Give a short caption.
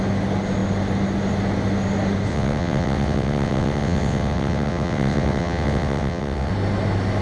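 A single-engine light airplane's engine and propeller droning at a steady pitch.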